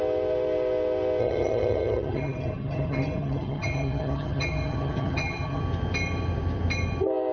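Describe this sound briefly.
Diesel locomotive's multi-tone air horn sounding the grade-crossing signal.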